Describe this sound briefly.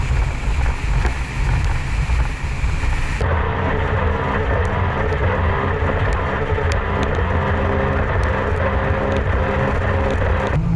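Sea-Doo RXT-X 300 jet ski's supercharged Rotax three-cylinder engine running hard at speed, heard from a mount on the craft, with rushing water spray and wind.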